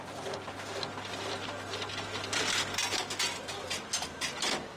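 Océ VarioPrint 4120 production printer running with a steady hum and a soft, even rhythm of sheets feeding through. From about two and a half seconds in comes a run of loud clacks and knocks as the set finisher stitches and pushes out a finished set of sheets.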